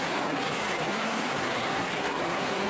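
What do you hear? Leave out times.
Hailstorm: hailstones falling steadily and densely on the stones and rails of a railway track.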